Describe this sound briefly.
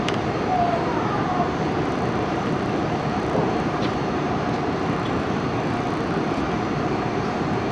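Steady running noise of a JR 373 series electric train heard from inside the car at speed: an even rumble of wheels on rail with a faint steady tone above it.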